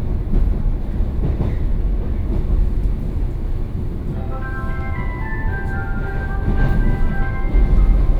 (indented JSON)
{
  "title": "Hsinchu City, Taiwan - Local Train",
  "date": "2013-09-24 16:36:00",
  "description": "from Zhubei Station to Hsinchu Station, on the train, Sony Pcm d50, Binaural recordings",
  "latitude": "24.81",
  "longitude": "120.99",
  "altitude": "29",
  "timezone": "Asia/Taipei"
}